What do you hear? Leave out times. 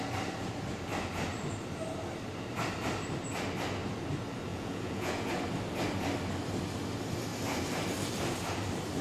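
A JR East E653 series electric train accelerating away from the platform. Its traction motors whine.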